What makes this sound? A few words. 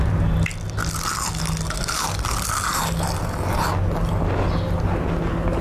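chewing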